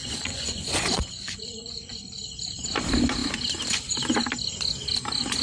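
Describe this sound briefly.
Insects chirping in a steady, rapid pulsing trill, with scattered clicks and knocks laid over it.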